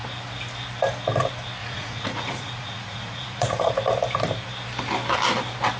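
Carrot slices dropped by hand into an oiled nonstick wok: a few soft taps about a second in, then a short run of clattering taps around three and a half to four and a half seconds in, over a low steady hum.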